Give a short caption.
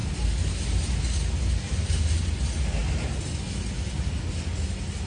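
Freight train rolling past: loaded car-carrier wagons running steadily over the rails with a low rumble.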